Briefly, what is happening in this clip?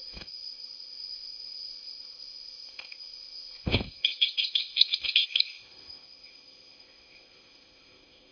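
Ruby-throated bulbul (kutilang emas) singing.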